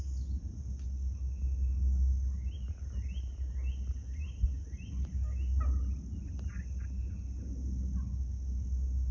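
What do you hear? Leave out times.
Wild turkeys calling in about five runs of six to eight quick, evenly spaced notes each. Under them are a steady high insect drone and a low rumble.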